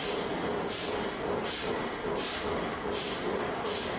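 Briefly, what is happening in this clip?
Steady workshop machinery noise.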